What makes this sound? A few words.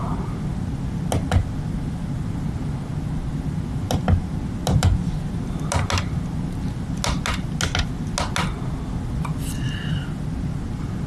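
clicks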